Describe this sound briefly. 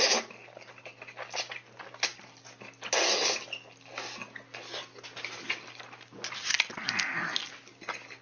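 Jjajangmyeon noodles slurped up with a loud hiss several times.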